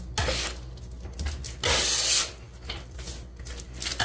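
Metal-bladed bench scraper scraping wet bread dough across a countertop: a short scrape under half a second in and a louder, longer one about two seconds in, with softer handling noises of the dough between.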